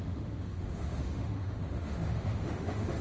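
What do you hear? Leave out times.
Double-stack container train cars rolling past at close range: a steady, loud low rumble of wheels on rail.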